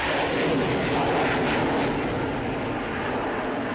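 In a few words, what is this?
jet engine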